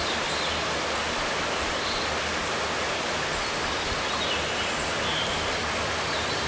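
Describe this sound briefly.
Steady rush of stream water flowing over stones.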